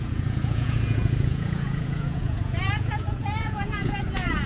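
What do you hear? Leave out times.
Roadside street ambience.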